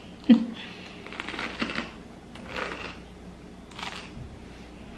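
Crisp crunching and crackling as a jalapeño stuffed with cream cheese and crushed Takis tortilla chips is bitten into, in scattered clicks and short bursts. There is a brief vocal sound about half a second in.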